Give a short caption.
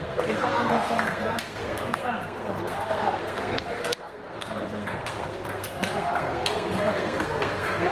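Table tennis balls clicking off bats and tables in repeated light strikes, from rallies on several tables, over people talking.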